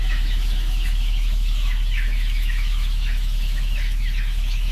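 A crowd of newly hatched quail chicks peeping without pause, many short, high, falling cheeps overlapping, over a steady low hum.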